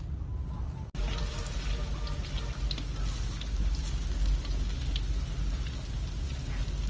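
Battered shredded banana blossom frying in hot oil in a wok, a steady sizzle with many small crackles, starting suddenly about half a second in.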